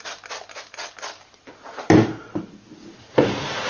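Cooking oil glugging out of a bottle into a frying pan in a quick, even run of small pulses. About halfway through comes a single sharp knock, then a steady rushing noise through the last second or so.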